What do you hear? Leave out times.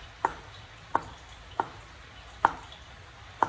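Cleaver chopping lengthwise through a firm peeled white vegetable onto a wooden cutting board.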